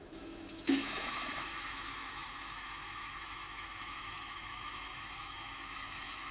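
A sharp click about half a second in, then a countertop square-cube ice maker running: a steady watery hiss with a thin high whine.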